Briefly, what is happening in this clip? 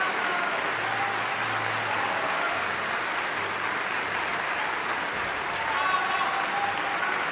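Opera house audience applauding a soprano's aria.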